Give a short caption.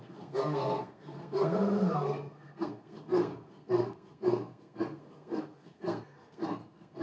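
Adult male lion roaring: about six long, loud roars.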